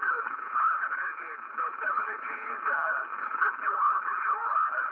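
A man's voice received over single-sideband shortwave from the loudspeaker of a Yaesu FT-840 HF transceiver: thin, narrow-band and noisy speech, hard to make out.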